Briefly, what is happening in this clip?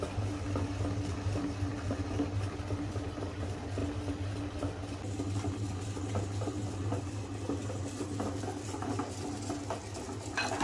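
Motor-driven metal meat grinder running with a steady hum while its auger grinds umbrella-shaped chocolate candies, with continual clicking and rattling of pieces in the metal hopper.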